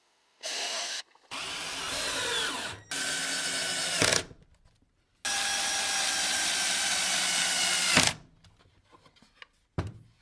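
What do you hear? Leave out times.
Power drill working into plywood in bursts.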